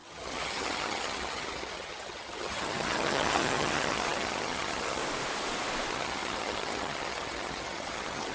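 Ocean surf breaking and washing up a sandy beach: a steady rush of waves that comes in about half a second in and swells a little a few seconds later.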